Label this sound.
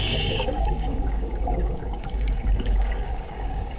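scuba regulator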